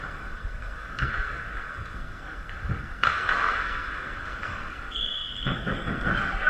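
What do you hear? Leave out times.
Inline hockey game sounds: skates rolling, stick and puck clacks, and distant players' calls.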